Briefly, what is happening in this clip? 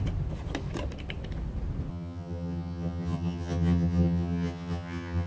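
Small irregular clicks and scrapes of a screwdriver turning the terminal screw of a plastic single-pole light switch as a wire is clamped under it, with the switch and wires being handled.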